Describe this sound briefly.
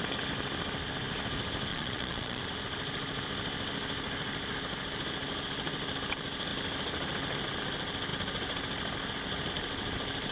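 Steady hum of the rotors and motors of the aircraft carrying the camera, with a constant high whine over a lower drone, unchanging in pitch and level.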